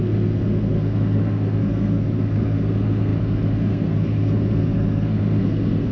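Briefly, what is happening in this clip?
Tractor engine running steadily at working speed, driving a Teagle Tomahawk 8500 bale processor as it blows straw bedding, heard from inside the cab as a loud, even hum.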